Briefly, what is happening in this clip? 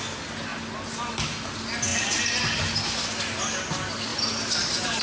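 A men's indoor volleyball rally: several sharp hits of the ball.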